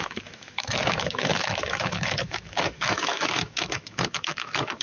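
Clear plastic sheet over a beehive's frames crinkling and crackling as it is peeled back off the wooden top bars, in a dense run of clicks that stops near the end.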